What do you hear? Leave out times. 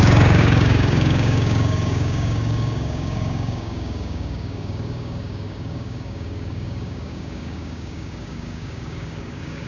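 A small engine-driven miniature railway locomotive approaching and passing close by.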